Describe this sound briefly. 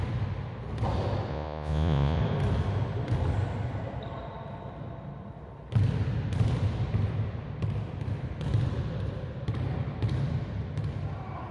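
A basketball being dribbled on a gym floor.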